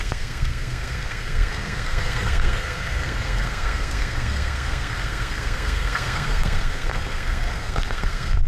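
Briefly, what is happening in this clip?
Water rushing down a tube water slide with a rider on it, a steady hiss with a low rumble.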